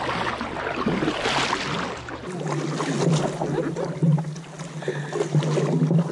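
Kayak paddles dipping and splashing through water, heard as swells of rushing noise with each stroke. Brief voices come in near the end.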